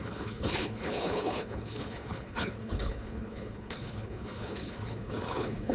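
Hand tool scraping and rubbing against a wall as a bike hook fitting is worked in by hand, with a few sharp clicks along the way.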